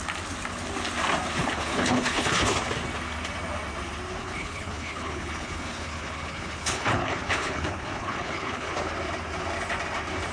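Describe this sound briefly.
Komatsu PC200 hydraulic excavator's diesel engine running steadily while its bucket digs into a pile of broken quarry rock.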